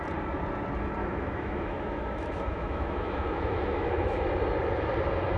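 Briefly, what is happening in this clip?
Boeing 787-9 jet engines on final approach to land.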